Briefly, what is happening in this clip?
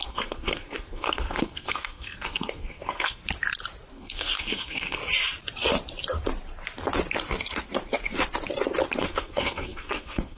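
A person chewing strawberry mochi (a soft rice cake wrapped around a whole strawberry) close to the microphone. Irregular wet clicks and smacks of the mouth run throughout.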